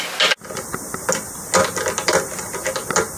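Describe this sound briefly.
Homemade kinetic sculpture's mechanism clicking and clacking irregularly as its weighted arms swing and spin.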